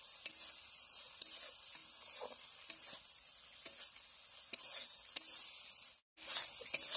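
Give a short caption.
Spice paste sizzling in hot oil in a steel kadai while a steel spatula stirs and scrapes it, with frequent short clicks of metal on metal over a steady hiss.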